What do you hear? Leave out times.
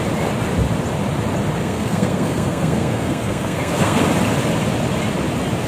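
Small sea waves washing in over rocks and a pebble beach: a steady surf hiss.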